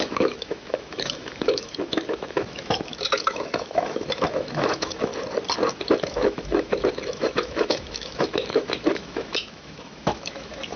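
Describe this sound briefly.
Close-miked chewing of a crumbly dessert coated in black cookie crumbs: a steady, dense run of small crunches and wet mouth clicks.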